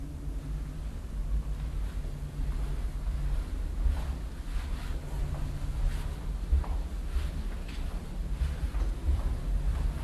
wolfsburg, willy brandt platz, hotel, flur, aufzug, foyer
schritte auf dem hotelflurteppich, holen und fahrt mit dem aufzug, gang aus dem foyer
soundmap:
social ambiences, topographic field recordings